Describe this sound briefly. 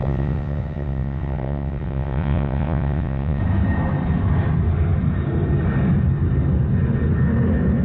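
Boeing 747 jetliner climbing out after takeoff, its engine rumble swelling steadily louder as it nears, with a high whine that slowly falls in pitch.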